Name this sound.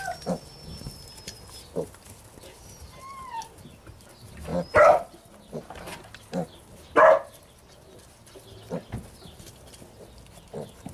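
puppy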